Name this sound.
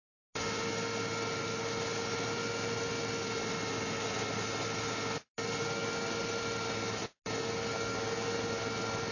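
machinery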